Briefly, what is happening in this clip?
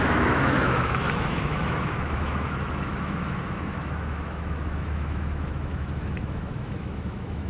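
Street ambience of road traffic: a steady low rumble.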